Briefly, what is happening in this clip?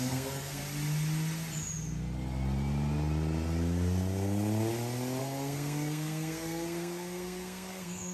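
Turbocharged Perodua Viva engine revving hard under load on a chassis dyno.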